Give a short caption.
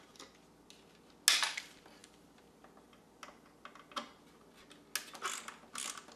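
Screws being backed out of the plastic housing of a Saeco Talea Ring Plus espresso machine with a hand screwdriver.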